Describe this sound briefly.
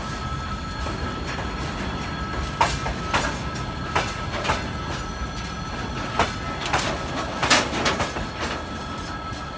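Freight wagons (gondolas, covered wagons and tank cars) rolling past.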